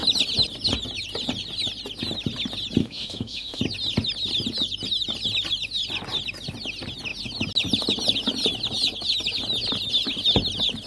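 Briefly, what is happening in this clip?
A large brood of day-old chicks peeping all at once: a dense, unbroken chorus of high cheeps, with soft scuffling and knocks underneath.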